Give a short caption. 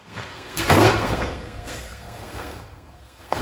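A man's loud, drawn-out strained groan, falling in pitch, as he heaves up something heavy.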